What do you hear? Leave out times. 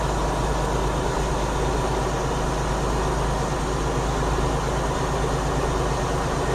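Semi truck's diesel engine running steadily with tyre and road noise while driving, heard from inside the cab.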